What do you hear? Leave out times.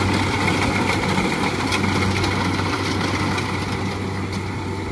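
Kubota rice combine harvester's diesel engine running steadily while it cuts through a rice paddy.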